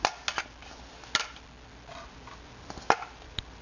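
A bowl knocking against a nonstick frying pan as grated coconut is tipped in: a handful of short, sharp knocks, the loudest about three seconds in.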